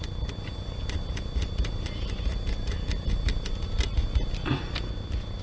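Diamond-painting drill pen picking up and pressing rhinestone drills onto the sticky canvas: a run of light, irregular clicks, about two or three a second, over a faint steady high whine.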